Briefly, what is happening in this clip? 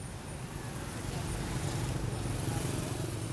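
Street traffic with motorbikes passing, heard from a moving cyclo as a steady low rumble and road noise.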